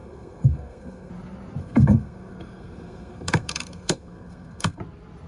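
Wooden frames of a horizontal long hive knocking and clicking against each other as they are handled: a handful of sharp knocks, the loudest about one and a half seconds in and a quick cluster later on. A low, steady hum of honeybees runs underneath.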